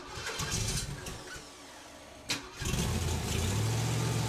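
Chevy 350 small-block V8 with a solid-lifter Comp cam being started: a click about two seconds in, then the engine catches and runs loudly and steadily through open headers. An early start of a fresh build whose running the builders blame on a really, really bad carburetor.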